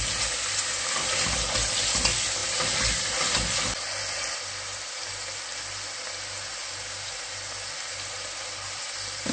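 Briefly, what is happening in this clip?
Onion masala with garlic and ginger paste frying in oil in a stainless steel pot, sizzling steadily while a spoon stirs and scrapes through it. The stirring comes in several bouts, with quieter stretches of plain sizzling between them.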